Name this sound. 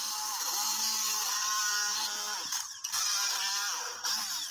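hand blender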